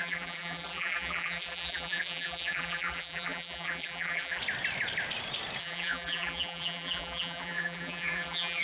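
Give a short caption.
Songbirds singing.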